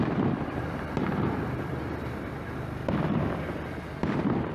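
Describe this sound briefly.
Aerial fireworks shells bursting.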